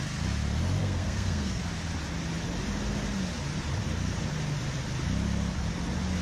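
Polaris RZR XP 4 1000's parallel-twin engine revving up and down over and over, with its wheels churning in deep mud: the machine is stuck nose-down in the mud hole. A steady rush of spinning tyres and mud runs under the engine throughout.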